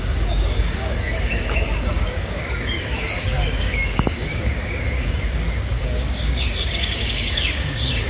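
Glasshouse ambience: a steady low rumble with scattered high chirps and faint distant voices. One sharp click comes about halfway through.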